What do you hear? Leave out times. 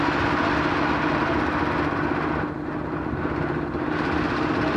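Engines of small homemade farm tractors running steadily on the road.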